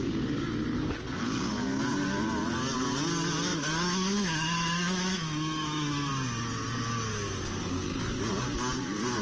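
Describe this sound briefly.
Dirt bike engine heard from a camera mounted on the bike, revving hard and easing off again and again while riding the course, its pitch climbing and falling repeatedly.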